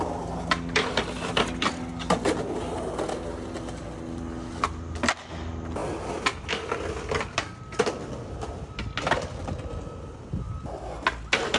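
Skateboard wheels rolling on concrete pavement under sharp pops and cracks of the board: tail snaps for flip tricks and landings, with the board clattering against the concrete. A quick run of hits comes near the end, as the skater works a concrete step ledge.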